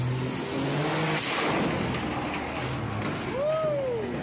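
A Dodge Ram pickup's engine revs hard under a rising turbo whine, then gives a sudden burst of noise about one and a half seconds in as the engine blows apart. A short shout follows near the end.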